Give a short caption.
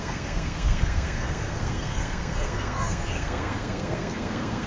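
Morning ambience of birds chirping and calling here and there, over a steady thin high tone and a faint low hum.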